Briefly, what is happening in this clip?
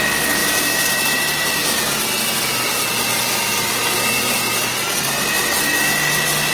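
Servo-motor-driven 2x42 belt grinder running with a 150-grit belt while a faceplate is sanded flat against it. The motor whine and hiss are steady and loud, the whine stepping down and back up in pitch several times.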